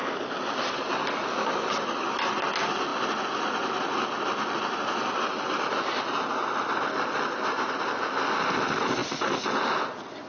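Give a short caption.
Butane gas hissing and burning at the burner of a Primus Express camping stove fed from a cheap butane canister, the flame unstable and flaring tall and yellow.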